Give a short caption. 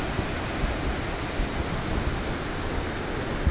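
Athirappilly Falls in heavy flow after rain: a large waterfall giving a steady, unbroken rush of falling water, with gusts of wind buffeting the microphone now and then.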